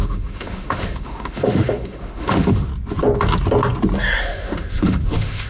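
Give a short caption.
A plastic 7-pin trailer-wiring plug and socket being handled and fitted together by hand, greased contacts freshly cleaned: irregular clicks, knocks and rubbing, over a low rumble.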